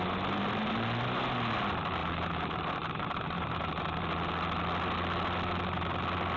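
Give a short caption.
Kymco Quannon 125 cc motorcycle engine under way.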